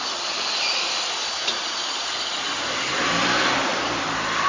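Steady outdoor background noise. From about halfway through, a vehicle engine's low hum comes in and grows a little louder.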